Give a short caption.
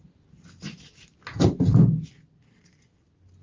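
Hands pressing enamelled copper wire coils into the paper-insulated slots of a 1 HP water pump motor's stator: scattered light scratches, rustles and clicks.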